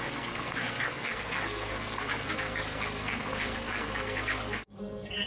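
A flock of mallard ducks quacking, many short calls overlapping continuously. The calls cut off suddenly near the end, and a single short high call follows.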